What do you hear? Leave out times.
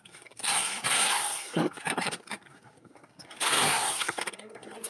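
Electric drill run in several short bursts, drilling into aluminum window profile; each time the trigger is let go the motor's pitch falls as it winds down.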